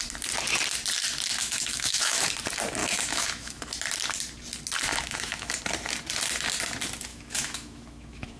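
Plastic trading-card pack wrapper crinkling and tearing as it is ripped open and the cards pulled out. The crackling stops about a second before the end.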